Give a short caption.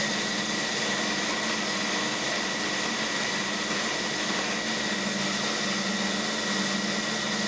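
Benchtop thickness planer running and planing rough-sawn birch boards: a loud, steady machine noise from the motor and cutterhead.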